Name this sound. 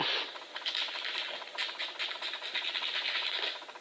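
nail file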